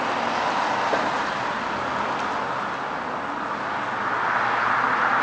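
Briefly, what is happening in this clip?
Road traffic.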